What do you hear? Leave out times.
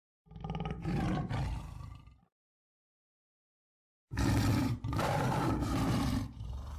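Tiger roaring.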